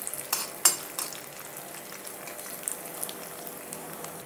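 Cashews and raisins sizzling in hot ghee in a pan. A steel spoon scrapes and clinks against the pan as they are stirred in the first second or so, then a steady, quieter sizzle follows.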